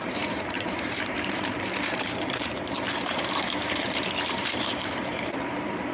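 Packing paper and bubble wrap crinkling and rustling as a hand digs through a shipping box, dying down near the end, over a steady background hum.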